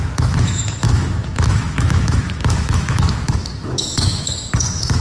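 Basketball dribbled hard and fast on a hardwood court, about three bounces a second. Short high sneaker squeaks come in near the end.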